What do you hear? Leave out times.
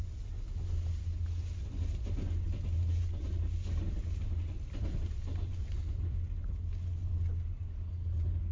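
Steady low rumble of a moving passenger train, heard from inside the carriage, with faint irregular clicks and rattles over it.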